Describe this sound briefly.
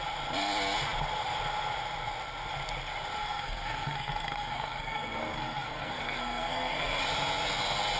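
Dirt bike engine running under way, its pitch rising and falling repeatedly as the throttle opens and closes.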